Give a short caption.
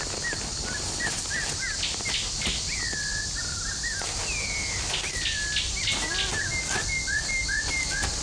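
Outdoor birdsong: many short chirping calls.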